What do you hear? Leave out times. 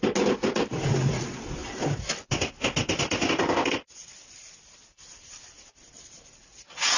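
Wooden cabinet parts being knocked together with a mallet, a long run of uneven sharp taps as the dovetail joints are driven home.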